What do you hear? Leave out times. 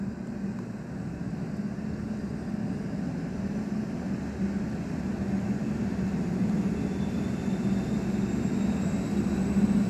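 Rescue helicopter starting up.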